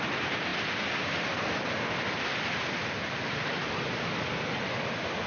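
Surf breaking and washing up a sandy beach, a steady rush that swells in the first few seconds and then eases slightly.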